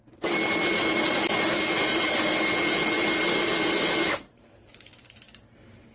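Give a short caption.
A cordless drill running steadily with a constant whine as its bit drills out the rivet holding a die-cast toy car's base.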